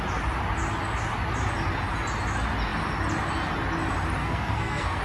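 Outdoor ambience: small birds chirping in short, high, falling notes, several a second, over a steady low rumble.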